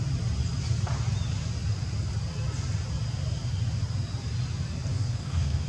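Steady low outdoor rumble, fluttering like wind on the microphone. A faint falling chirp comes about half a second in, and a short high squeak near the end.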